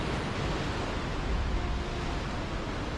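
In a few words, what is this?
ocean waves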